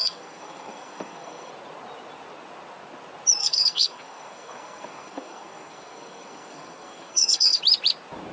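Mousebird calling: three short bursts of high, quick whistled notes, about four seconds apart, each of three to five notes.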